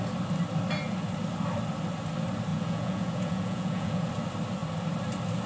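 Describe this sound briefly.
Steady low hum and rush from the gas stove.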